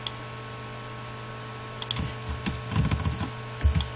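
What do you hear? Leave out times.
Computer keyboard and mouse being worked.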